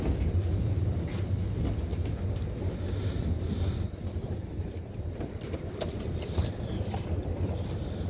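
People walking off a ferry dock pulling rolling suitcases, the wheels giving scattered light clicks over a steady low rumble.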